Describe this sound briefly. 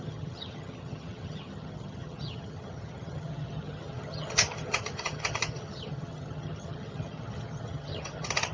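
A cat chattering at birds: two bursts of rapid clicking.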